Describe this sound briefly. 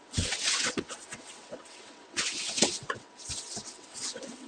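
Plastic bubble wrap being crinkled and pulled at by hand, in irregular bursts of crackling and rustling.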